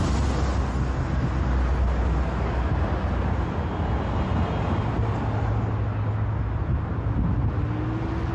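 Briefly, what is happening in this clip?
Steady traffic noise from a busy multi-lane city highway: a continuous rush of cars and buses passing.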